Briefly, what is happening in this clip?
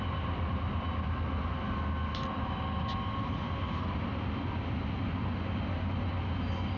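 Amsterdam metro train heard from inside the car as it accelerates away from a station.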